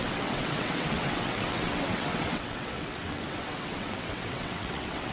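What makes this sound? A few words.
rushing water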